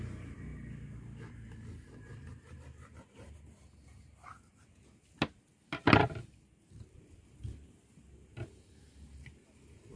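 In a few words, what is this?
vehicle engine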